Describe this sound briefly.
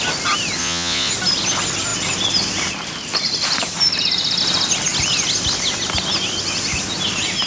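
Small songbirds chirping and twittering, many short high calls overlapping.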